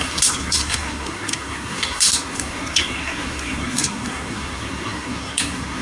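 Eating by hand: about five small sharp clicks and smacks from chewing and fingers working food, the loudest near the middle, over a low steady hum.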